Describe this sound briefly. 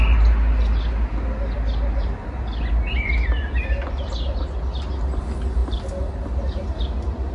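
Small birds chirping and calling on and off, over a low steady rumble.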